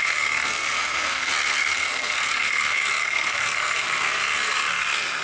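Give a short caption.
Reciprocating saw (Sawzall) cutting off a protruding 5/16-inch bolt flush with a plywood floor.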